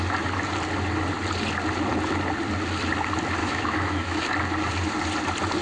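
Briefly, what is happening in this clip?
Water rushing and splashing along the hull of an NK Nitro 600 kayak as it rides a motorboat's wake, over the steady low hum of the motorboat's engine running just ahead.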